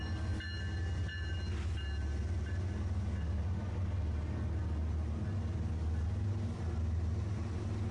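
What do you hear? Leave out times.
Union Pacific GE diesel freight locomotives passing close by, with a heavy, steady engine rumble.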